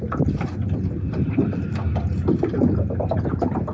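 Water lapping and slapping against a boat hull with wind noise, and small scattered knocks and clicks as an angler fights a hooked fish.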